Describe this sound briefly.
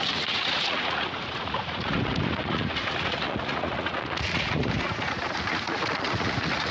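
Heavy rain mixed with small hail falling, with many sharp ticks of hailstones and drops striking.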